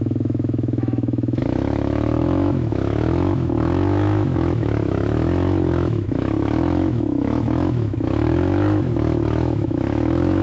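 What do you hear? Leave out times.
ATV engine running under throttle over a rough trail, its pitch rising and falling, with clattering knocks from bumps.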